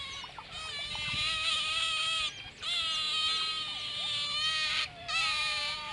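Asian small-clawed otters calling together: long, high-pitched, whining squeals from several animals at once, held steady with a slight waver. They break off briefly twice, about two and a half seconds in and again about five seconds in.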